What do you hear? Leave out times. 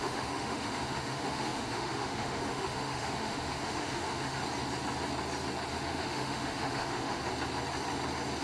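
Rice threshing machine running steadily.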